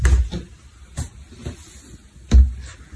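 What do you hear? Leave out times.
Kitchen cabinet doors being shut and opened by hand: a few soft thumps and clicks.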